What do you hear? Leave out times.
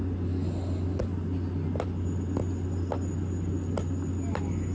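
Silicone push-bubble fidget toy (simple dimple) being pressed.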